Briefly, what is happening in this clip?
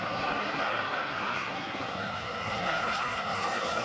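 Twin-engine Airbus A330 jetliner passing close on final approach.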